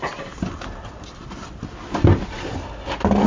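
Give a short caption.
Wooden board being lifted out of a cardboard box.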